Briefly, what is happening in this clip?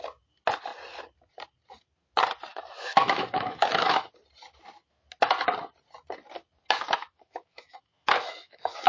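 Dry, stiff palm-leaf bowls being picked up, shuffled and knocked against one another in their stacks: a string of short, irregular scraping and knocking noises.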